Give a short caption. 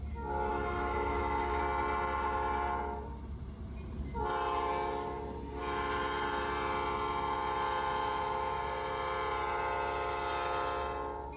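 RJ Corman diesel locomotive's multi-chime horn sounding the grade-crossing signal as it approaches.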